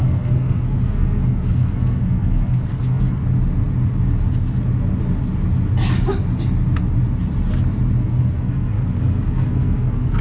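Steady low droning hum of an indoor shooting range's ventilation, with a few faint clicks and knocks over it.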